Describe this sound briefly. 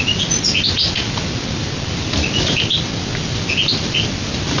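Small bird chirping in repeated short bursts of high notes throughout. Wing flaps of a sparrowhawk hopping between its perch and the glove.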